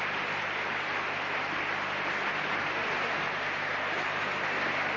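Opera-house audience applauding steadily.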